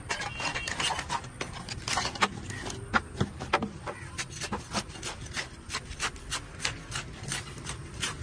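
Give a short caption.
Dry, clumpy soil being dug out with a small hand tool.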